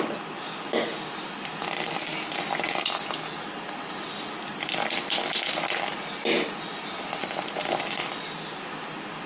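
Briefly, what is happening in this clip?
A metal ladle stirring milk that is boiling down thick in a metal pot, with scattered clinks and scrapes against the pot over a steady hiss and a faint high whine.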